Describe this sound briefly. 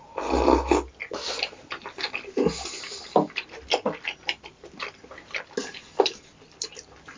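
Close-miked eating sounds.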